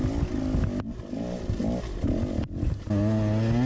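Two-stroke enduro dirt bike engine revving up and down with quick blips of throttle, then held at a steady higher rev about three seconds in.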